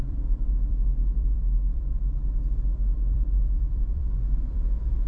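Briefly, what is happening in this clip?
Toyota off-road vehicle driving slowly over a dirt track: a steady low rumble of engine and tyres, with a few faint clicks of rattles or stones.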